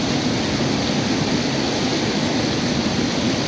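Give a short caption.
River rapids: shallow water rushing over and around boulders in a steady, even rush of white water.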